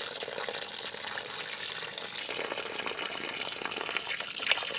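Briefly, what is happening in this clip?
Water gushing steadily out of an open, pressurised water line into a muddy puddle; the supply will not shut off, so the line runs while a new valve is fitted.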